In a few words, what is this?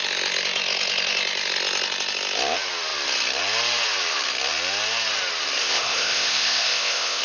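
chainsaw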